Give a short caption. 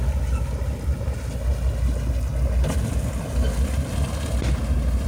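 Wind buffeting the microphone, an uneven low rumble.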